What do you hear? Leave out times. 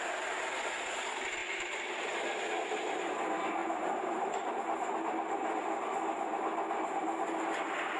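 Belt-driven electric vegetable shredding machine running steadily, its motor and spinning cutting disc making a continuous mechanical clatter.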